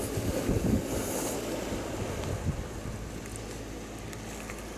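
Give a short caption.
Small waves washing over a pebble beach, with wind buffeting the microphone; a few brief hissing swashes stand out.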